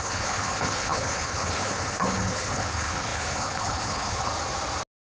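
Snow peas and mushrooms in oyster-sauce gravy sizzling steadily in a wok as they finish cooking, with a few light clicks of a metal spoon against the pan. The sizzle cuts off suddenly just before the end.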